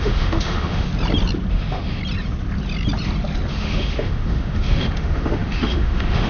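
Water slapping and lapping against the hull of a small boat drifting with its outboard off, with wind on the microphone. Scattered faint short high chirps come and go over it.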